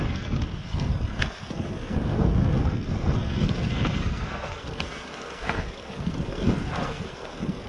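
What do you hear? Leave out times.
Wind buffeting the microphone of a bike-mounted GoPro as a Specialized Enduro mountain bike rides fast down a leaf-covered dirt trail.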